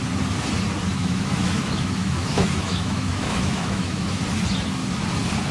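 Bouncy castle's electric inflator blower running with a steady low hum, keeping the inflatable pumped up.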